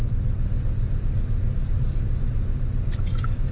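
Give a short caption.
Steady low rumble of a car's engine idling, heard inside the cabin. A few faint clicks and chewing sounds from eating noodles come through over it.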